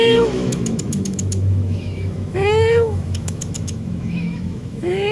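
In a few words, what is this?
cat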